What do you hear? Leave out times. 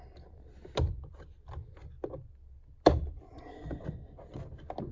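Metal dental pick clicking and scraping against a plastic interior door handle and its retention clip as the clip is pried out.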